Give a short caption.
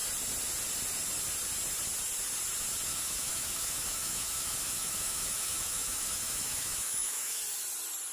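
Corded electric drill boring into ceramic wall tile, running at a steady high speed.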